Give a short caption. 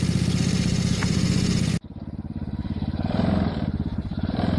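Small go-kart-sized engines running.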